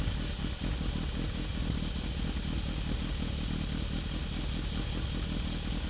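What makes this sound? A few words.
motorcycle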